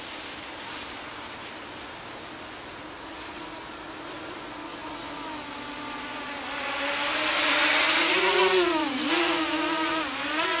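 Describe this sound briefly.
Mini tricopter's electric motors and propellers buzzing in flight, the pitch dipping and rising as the throttle changes.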